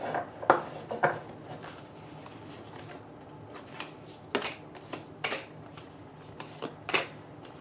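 A deck of oracle cards being shuffled by hand and cards laid down on a table: a string of short, sharp card snaps and taps at uneven intervals.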